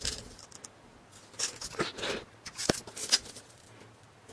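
A sheet of paper and a metal ruler being handled and shifted on a tiled floor: short bouts of paper rustling and sliding, with a sharp tap about three seconds in.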